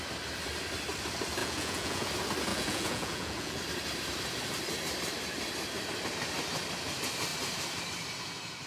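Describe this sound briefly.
Freight cars of a long mixed train (boxcars and tank cars) rolling past close by: a steady loud rumble and clatter of steel wheels on the rails.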